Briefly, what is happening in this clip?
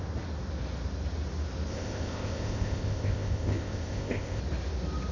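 Norfolk Southern diesel locomotive passing close by with a deep, steady rumble.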